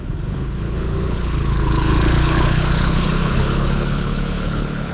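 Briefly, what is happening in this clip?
A motor vehicle passes by on a nearby road.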